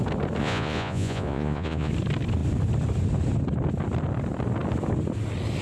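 Motorboat with a Mercury engine running steadily at speed, water rushing along the hull and wind buffeting the microphone.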